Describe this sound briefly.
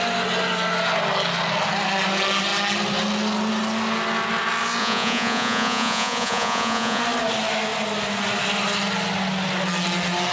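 Mini stock race cars' engines running hard on an oval track. The engine pitch rises and falls again and again as the cars accelerate down the straights and lift for the turns, and cars pass by continuously.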